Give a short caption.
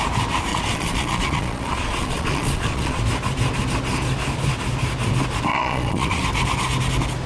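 Rag wet with acetone wiped over a fibreglass boat hull.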